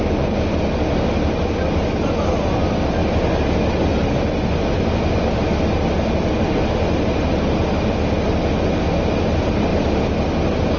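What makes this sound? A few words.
bus engine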